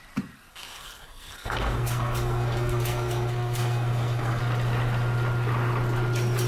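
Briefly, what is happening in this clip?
Electric garage door opener running as a roll-up garage door closes.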